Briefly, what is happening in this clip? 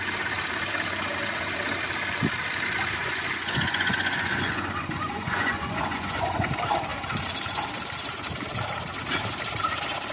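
Metal lathe running with its cutting tool turning a small metal part in the chuck.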